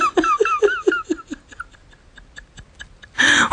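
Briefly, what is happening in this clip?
Large dog howling in a warbling voice, its pitch wobbling up and down in quick notes. There is a first run of notes.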